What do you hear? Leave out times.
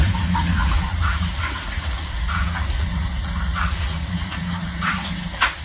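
A cat eating from an open can of salmon.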